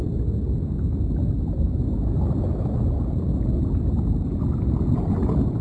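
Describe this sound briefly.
Deep underwater ambience: a steady, muffled low rumble of water, with faint gurgling bubbles now and then.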